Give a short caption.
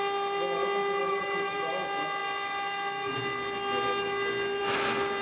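CNC-1218 router's spindle running with a steady high whine while a tapered engraving bit mills a wet stone slab under water coolant, with a grinding hiss from the cut.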